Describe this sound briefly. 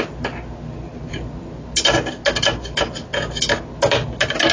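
Quick runs of small clicks as screws are tightened with a hand screwdriver into the 3D printer's aluminium frame brackets. Later come sparser, louder knocks of metal parts and tools being handled.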